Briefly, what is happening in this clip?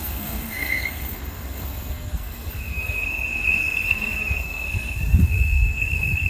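Intermodal train's double-stack well cars rolling away on jointed rail.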